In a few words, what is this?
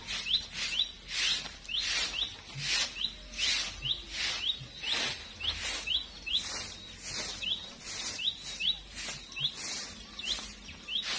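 broom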